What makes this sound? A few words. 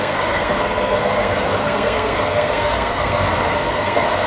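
hand mixer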